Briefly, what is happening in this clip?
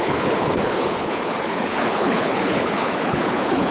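Sea water washing steadily, a rushing wash of small waves that swells and eases slightly, with a few faint clicks.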